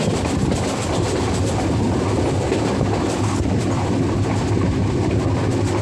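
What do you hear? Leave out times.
Train running at speed, heard from on board beside an open window or doorway: a steady rumble and rattle of wheels on rails mixed with rushing air.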